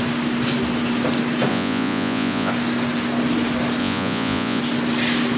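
Hand wet-sanding of a car's clear coat with a sanding block: a soft, steady rubbing of fine wet abrasive paper on the painted panel, cutting the gloss and texture flat before buffing. A steady low hum runs underneath.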